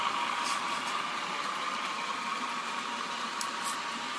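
Recorded Class 50 diesel engine sound played by a sound decoder through the small speaker of a Dapol N scale model locomotive: a steady, tinny engine hum that fades slightly.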